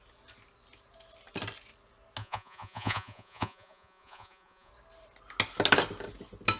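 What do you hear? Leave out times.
Sparse small clicks and short scrapes from handling a small plastic power bank, its screws and tweezers on a silicone work mat.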